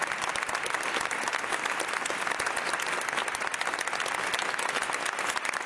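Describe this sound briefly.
Audience applauding, a dense, steady ovation of many hands clapping.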